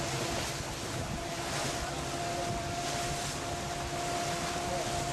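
A boat's motor running steadily under way, a constant hum, with wind buffeting the microphone and water rushing past the hull.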